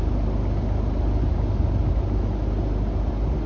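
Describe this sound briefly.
Steady low rumble of running machinery.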